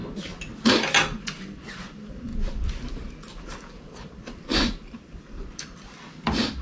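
Fork and spoon clinking and scraping on plates during eating, with a few short, sharp sounds about half a second in, around four and a half seconds in, and shortly before the end.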